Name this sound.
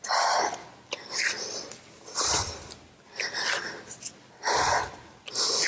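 breathing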